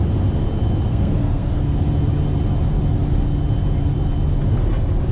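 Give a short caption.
Cockpit noise of a Quest Kodiak 100's Pratt & Whitney PT6A-34 turboprop and propeller on final approach: a steady drone with a thin high turbine whine.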